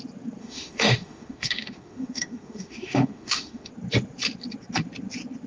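Scattered light clicks and taps of hands handling a small quadcopter's frame and motor arms. The taps are irregular, and the sharpest come about a second and a half and three seconds in.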